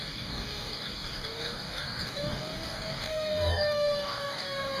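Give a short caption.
Heavy rain falling steadily, with a couple of low rumbles of thunder.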